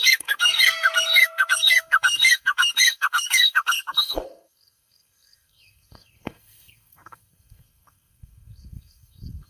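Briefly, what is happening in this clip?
Grey francolin calling.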